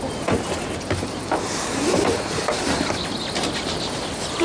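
Scattered light knocks and steps on a gravel road, then near the end a small jeep's door slamming shut, much the loudest sound.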